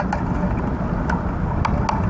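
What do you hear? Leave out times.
Bicycle ride heard from an action camera: wind buffeting the microphone and tyre rolling noise, with a few sharp clicks and rattles.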